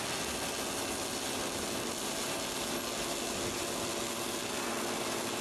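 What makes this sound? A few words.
welding arc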